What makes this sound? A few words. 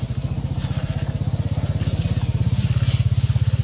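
engine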